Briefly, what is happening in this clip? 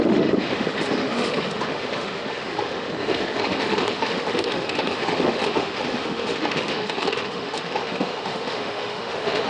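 Golf cart driving along, its running noise steady with frequent knocks and rattles as it goes over the ground.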